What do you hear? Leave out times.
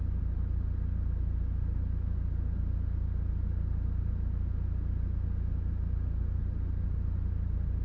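Steady low rumble of engine and road noise inside a Subaru WRX's cabin while driving, holding an even pace without revving.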